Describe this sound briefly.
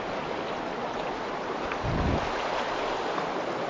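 Fast river current rushing over rocks, a steady wash of water noise.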